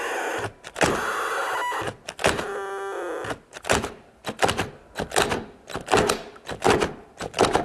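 DeWalt and Milwaukee cordless drills coupled chuck to chuck and stalling against each other. The motors run in short strained spells that cut out as the drills' overload cutoff trips. From about three and a half seconds in they give a quick string of brief stabs, roughly every three-quarters of a second, as the cutoff is repeatedly bypassed.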